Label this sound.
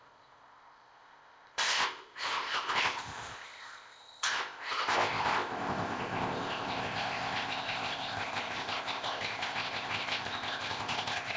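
motorcycle engine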